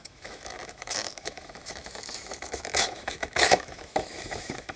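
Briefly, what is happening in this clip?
A cardboard trading-card collection box being opened by hand and its clear plastic insert handled: irregular scrapes, crinkles and sharp clicks.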